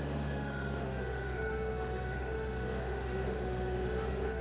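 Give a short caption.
Moffett truck-mounted forklift's diesel engine running.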